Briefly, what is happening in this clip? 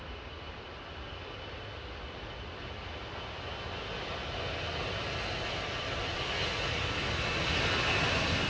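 Airbus A321 jet engines at takeoff power during the takeoff roll.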